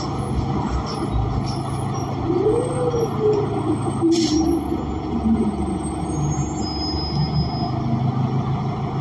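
Cabin sound of a 2020 New Flyer XN35 transit bus with its Cummins Westport L9N natural-gas engine and Allison transmission running: a steady low drone, with a faint whine rising and falling about two and a half seconds in. A single short, sharp sound comes just before four and a half seconds in.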